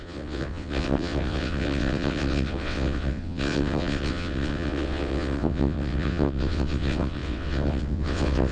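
Wind buffeting the microphone, mixed with a hardtail mountain bike's tyres rolling fast over a rough dirt and rock trail and a steady run of rattling clicks from the bike over the bumps.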